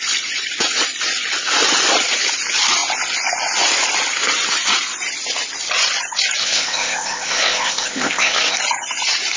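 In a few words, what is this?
palm leaves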